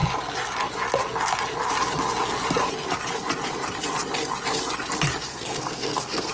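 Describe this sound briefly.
Wooden spoon stirring a thick chocolate, sugar and milk mixture in a metal saucepan, scraping the bottom and sides in a steady swish, with a few knocks of the spoon against the pan.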